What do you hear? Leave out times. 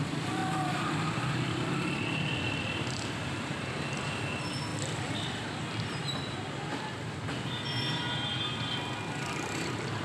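Busy city street: a steady din of road traffic and engines, with indistinct voices in the crowd.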